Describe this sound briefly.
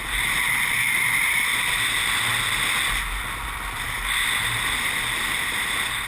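Wind rush of air streaming past the camera microphone in paraglider flight.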